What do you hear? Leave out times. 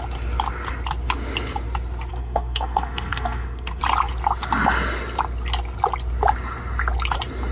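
Instant coffee powder being stirred into cold water in a glass measuring cup: liquid swishing, with irregular clicks and taps of the utensil against the glass.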